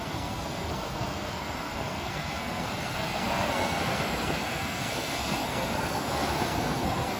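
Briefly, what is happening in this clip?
Rough sea surf breaking and washing up a sandy beach.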